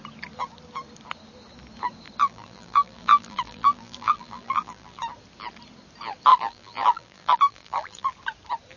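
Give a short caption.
Common toads croaking during their spring breeding gathering.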